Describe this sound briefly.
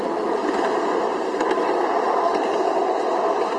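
Ride-on miniature railway train running along its track, heard from on board a passenger car.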